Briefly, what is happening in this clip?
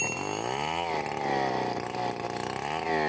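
Two-stroke chainsaw ripping a log lengthwise into planks.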